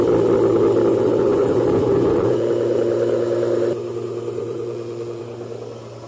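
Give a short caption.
Chakki grain mill running while grinding turmeric: a loud, steady machine hum and grinding noise.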